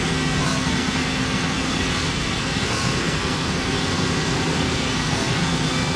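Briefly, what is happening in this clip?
INDEX ABC CNC lathe running: a steady mechanical hum with a few constant low tones.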